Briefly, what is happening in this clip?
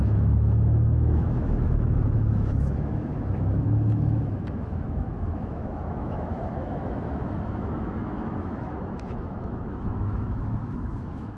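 City street traffic.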